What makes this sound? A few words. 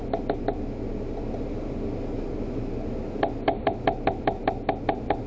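stick blender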